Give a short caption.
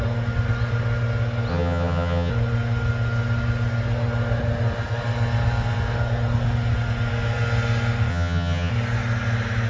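Steady low mechanical hum with fixed tones, like a running engine or machine.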